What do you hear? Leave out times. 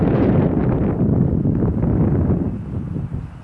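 Wind buffeting the microphone.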